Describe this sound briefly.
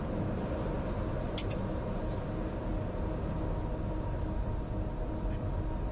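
Steady flight-deck noise of an airliner taxiing: a low rumble with a constant hum from the idling engines and aircraft systems. A few faint ticks are heard.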